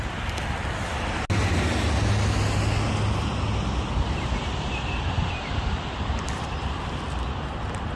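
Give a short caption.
Road traffic noise.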